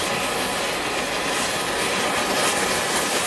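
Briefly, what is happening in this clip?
MagneGas2-fuelled cutting torch flame burning steadily against tungsten, an even, unbroken hiss.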